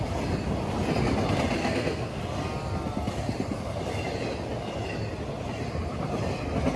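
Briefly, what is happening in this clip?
Double-stack intermodal freight cars rolling steadily past at speed: a continuous rumble of steel wheels on rail, with wheels clicking over rail joints in a steady rhythm.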